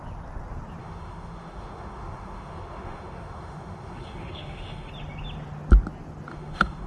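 Steady outdoor background noise, with a bird giving a quick run of repeated chirps about halfway through. Near the end come two sharp knocks, about a second apart, which are the loudest sounds.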